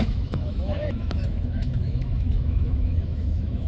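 A pitched baseball smacking into the catcher's mitt: one sharp pop just after the start, with a few fainter knocks and distant voices after it.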